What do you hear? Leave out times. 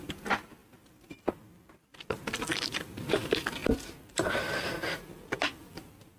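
Close-miked crackling and crisp clicks as fingers gather rice and crispy fried anchovies into a handful, in irregular bursts.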